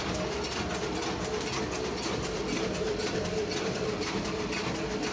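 APM320 automatic notebook hole punching machine running: a steady mechanical clatter of rapid, evenly repeating ticks over a constant hum.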